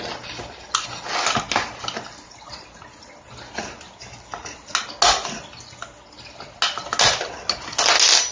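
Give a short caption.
Small hard parts and tools clicking and clinking on a work surface as an RC car is taken apart.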